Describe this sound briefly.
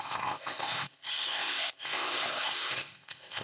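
Cordless drill boring holes into plywood.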